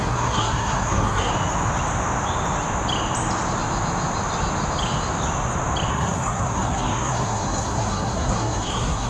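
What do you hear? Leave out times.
Woodland insect chorus: a steady high-pitched insect drone.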